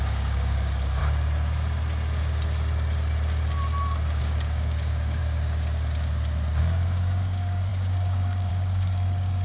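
John Deere 4020 tractor engine running steadily while pulling a six-row corn planter, a loud low drone whose note shifts slightly twice.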